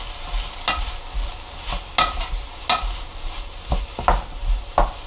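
Julienned potato and dried pollack stir-frying in sesame oil, a soft steady sizzle, while a wooden spatula stirs and knocks sharply against the pot about six times.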